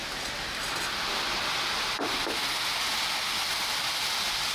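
Boiling water fizzing and foaming up just after baking soda is added to it: a steady hiss. Two sharp clicks come a little after two seconds in.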